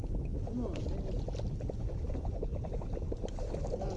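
Steady wind rumble on the microphone and water lapping against the hull of a fishing boat, with a few brief low voices.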